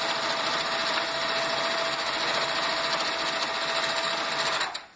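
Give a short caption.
Electric sewing machine stitching across the corner of a fabric bag in two runs.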